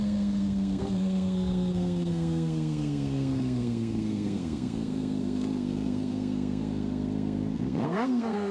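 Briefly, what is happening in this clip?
2013 Kawasaki Ninja ZX-6R 636's inline-four engine through an M4 aftermarket exhaust, under way at a steady clip, its note rising and falling with the throttle.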